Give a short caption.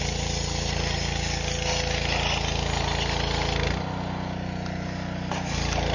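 A pressure washer runs steadily while its wand blasts high-pressure water onto metal traps and concrete.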